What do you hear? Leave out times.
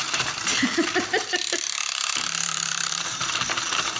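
Small electric motor and plastic gear mechanism of a toy horse running, a low steady hum under a fast plastic clatter as its bare, hot-glue-repaired legs step and its tail wags.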